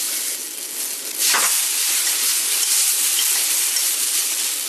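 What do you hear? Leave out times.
Chinese egg noodles sizzling in hot peanut oil in a wok on high heat.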